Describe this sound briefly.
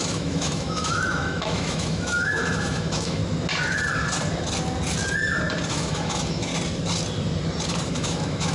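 A small kitchen knife stripping the ridges off a ridge gourd by hand.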